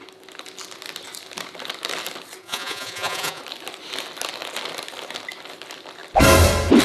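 Crinkling of a plastic potato chip bag being handled. About six seconds in, a sudden loud burst with a deep rumble and a pitched tone.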